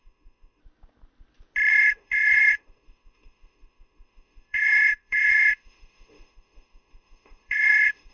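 Outgoing call ringing in a web voice-call app: two double rings about three seconds apart, then a single ring, as the call goes through to the student. Near the end a thin steady high tone sounds as the call connects.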